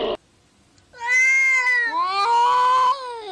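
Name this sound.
donkey, cat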